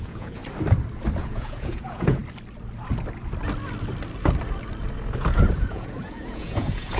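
Choppy lake water lapping and slapping against the hull of a Caymas bass boat, with wind on the microphone and several short knocks scattered through.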